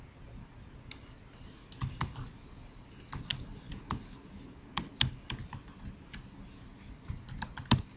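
Computer keyboard typing: a run of irregular, fairly quiet key clicks that starts about a second in and stops just before the end.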